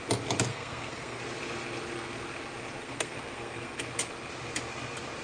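Light clicks and taps of a plastic tape reel being seated on the spindle of a Sony TC-200 reel-to-reel deck, and tape being handled for threading: a quick cluster about half a second in, then scattered single clicks later. A steady hum runs underneath.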